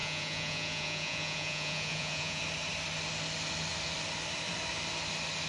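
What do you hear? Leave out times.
Kingroon 3D printer running a print: the steady whir of its cooling fans and stepper motors, with a few steady tones over a hiss.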